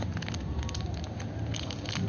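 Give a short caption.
Plastic wrapper of a Chocolatos wafer stick crinkling and crackling in the hands, in quick irregular crackles.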